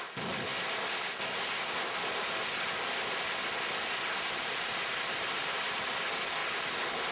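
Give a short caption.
Firecrackers going off on the pavement in a long, dense, unbroken crackle of rapid bangs.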